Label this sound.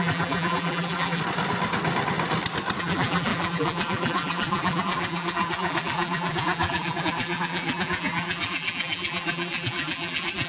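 power tiller engine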